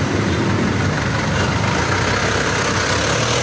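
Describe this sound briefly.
Busy street traffic heard from a bicycle: the engines of jeepneys and other vehicles running close by over a steady road noise.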